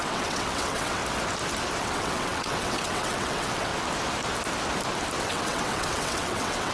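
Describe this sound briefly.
Gentle rain falling steadily: an even hiss with scattered sharper drops ticking at irregular moments.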